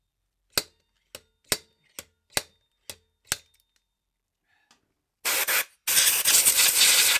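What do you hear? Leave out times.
A slide hammer on a blind bearing puller knocking against the motorcycle wheel hub, about nine sharp metallic knocks in quick succession, as a corroded front wheel bearing is worked out.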